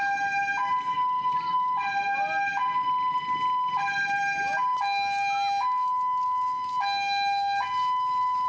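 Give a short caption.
Two-tone hi-lo siren alternating steadily between two pitches throughout, with voices of a crowd walking along underneath.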